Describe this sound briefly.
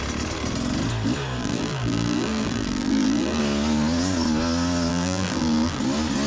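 Enduro dirt bike engine being revved hard up a steep climb, its pitch rising and falling with the throttle.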